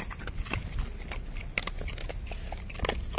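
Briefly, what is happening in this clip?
Dogs crunching dry kibble picked up off the ground: an irregular scatter of short, sharp crunches and clicks over a low steady rumble.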